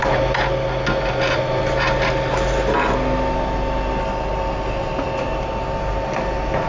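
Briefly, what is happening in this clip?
Scattered plastic clicks, knocks and rubbing as the resin vat is slid out of a Creality LD-001 resin 3D printer and the build plate is handled.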